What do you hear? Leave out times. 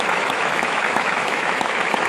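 Opera house audience applauding, a dense, even clapping of many hands.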